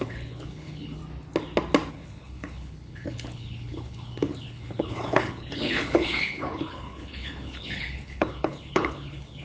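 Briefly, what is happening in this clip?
A spatula stirring and folding sticky dough in a glass bowl, with repeated sharp knocks and scrapes against the glass. Short falling clucking calls come and go behind it.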